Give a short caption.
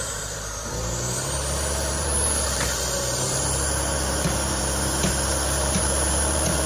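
Genie GTH-1056 telehandler's diesel engine running steadily.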